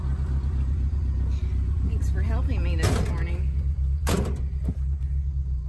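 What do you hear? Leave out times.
Small 4x4's engine running, heard from inside the cab as a steady low hum.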